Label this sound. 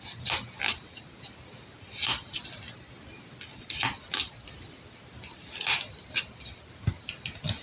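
pencil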